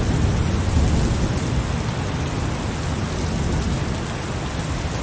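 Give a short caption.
Heavy rain pouring steadily.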